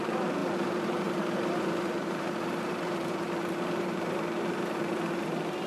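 Diesel engines of two tractors, a Sonalika and an Indo Farm, running hard at high revs while chained together in a tractor tug-of-war. A steady high engine note stops about five and a half seconds in.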